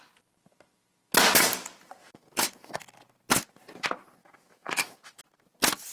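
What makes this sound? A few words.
nail gun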